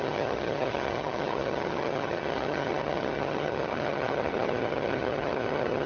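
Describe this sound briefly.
A train's cars rolling past steadily, a continuous noise of wheels on the rails.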